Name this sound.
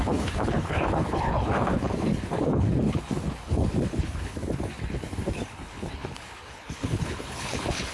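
wind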